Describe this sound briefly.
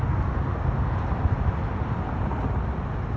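Steady highway traffic noise: a continuous, even hum of cars with no single vehicle standing out.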